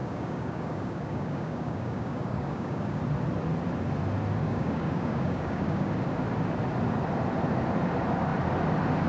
Soundscapes > Urban
Late afternoon in my neighborhood. Thunder is very rare here, so it was nice to capture one, about 20 minutes later it starts to rain. Various people go about their day with a constant stream of traffic as always.
field-recording, cars, rain, ambience, city, street, thunder, noise, vehicles, traffic, urban